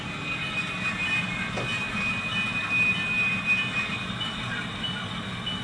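Tsunami sound decoder in an HO-scale BNSF C44-9W model locomotive playing its brake-squeal effect. A high, steady squeal sounds over the GE FDL-16 diesel engine sound through the small onboard speaker, and the squeal ends about four seconds in.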